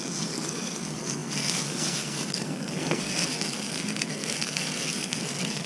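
Thin plastic food-prep gloves rustling and crinkling as hands handle and plate the food, quiet, with a few faint ticks of food and leaves being moved.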